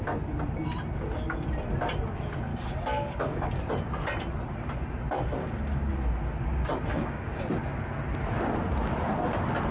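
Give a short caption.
Scattered small metal clicks and knocks of hand tools working in a car's engine bay.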